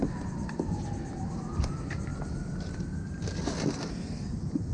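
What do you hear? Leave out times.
A faint, distant siren wailing slowly.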